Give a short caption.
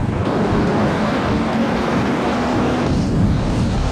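Honda CBR650F inline-four motorcycle riding at speed, wind rushing over the camera's microphone and mostly covering the engine note.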